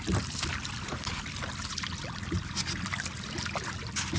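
Water sloshing against the hull of a small outrigger fishing boat over a steady low rumble, with light clicks and rustles as a gill net bundled on styrofoam floats is handled. There is a low thump about a third of a second in and another near the end.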